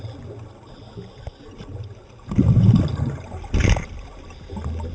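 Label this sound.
diver bubbles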